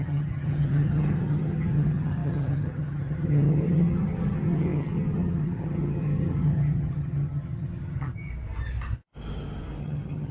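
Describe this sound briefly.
A motor vehicle engine running close by, with a steady low hum.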